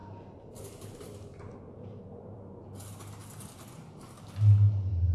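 A hand trigger spray bottle squirting water onto hair: three short hissing sprays with the trigger clicking. A low rumble comes in near the end.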